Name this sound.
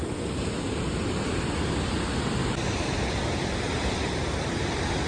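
river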